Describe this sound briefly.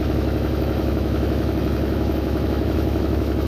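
2011 Peterbilt semi-truck's diesel engine running at a steady cruise while pulling a loaded grain trailer, heard from inside the cab as a loud, even, deep drone mixed with road noise.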